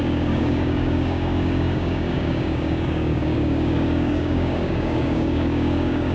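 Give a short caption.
Small off-road vehicle engine running steadily while riding, from a dirt bike or ATV.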